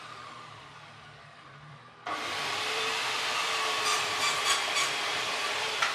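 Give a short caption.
Evolution Rage-B circular saw making two cuts through a painted timber board.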